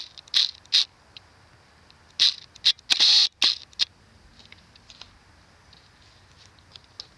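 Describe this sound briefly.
Irregular mechanical clicking and short ticking bursts from a camera lens's autofocus motor, picked up by the Nikon D610's built-in microphone.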